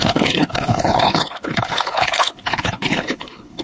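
Plastic lipstick and lip-gloss tubes clattering onto a wooden tabletop as a handful is tipped out and spread, many quick light clicks that thin out and fade over the last second or so.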